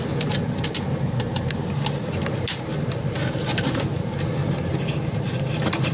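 Scattered light clicks and taps of a small screwdriver and plastic RC-truck suspension parts being handled, the loudest about two and a half seconds in, over a faint steady low hum.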